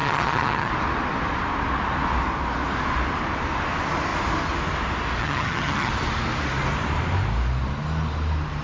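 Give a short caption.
City street traffic: a steady wash of passing cars and trucks.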